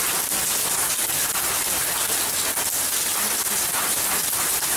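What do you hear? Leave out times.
Steady rain: an even hiss with many small scattered drop ticks, the kind of rain track used to mask subliminal affirmations.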